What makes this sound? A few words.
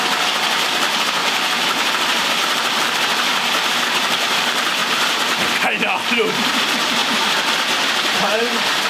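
electric motor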